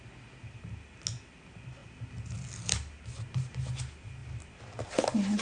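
Paper handling: a planner sticker is rubbed and pressed down onto the page, with light rustling and a couple of sharp clicks, then the pages of the spiral-bound planner are turned. A voice starts speaking near the end.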